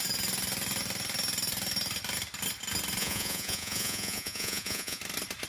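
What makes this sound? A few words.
jackhammer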